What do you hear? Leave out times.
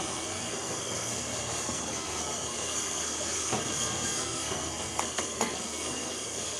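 Red canister vacuum cleaner running steadily with a constant hiss as its wand is worked over sofa upholstery by the window.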